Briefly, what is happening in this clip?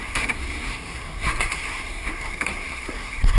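Catamaran hulls rushing through choppy water, with frequent short knocks and splashes as the boat meets the waves.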